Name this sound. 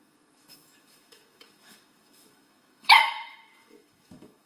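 dog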